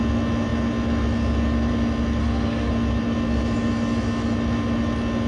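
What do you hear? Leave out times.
Air conditioner running with a loud, steady hum throughout. Faint scattered clicks of eating by hand and chewing sit over it.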